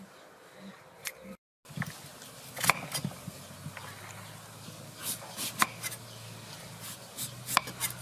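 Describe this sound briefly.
Kitchen knife scraping the seeds out of green papaya and cutting its flesh on a wooden chopping board.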